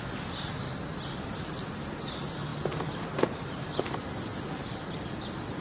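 Common swifts screaming: a string of shrill, high calls, roughly one or two a second, over a steady low background hiss.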